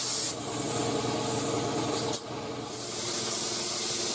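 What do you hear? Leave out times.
Compressed-air paint spray gun (3M Performance gun, 1.4 mm tip at about 15–19 psi) hissing steadily as it sprays automotive paint. The hiss drops out briefly a few times as the trigger is let off between passes, over a steady low hum.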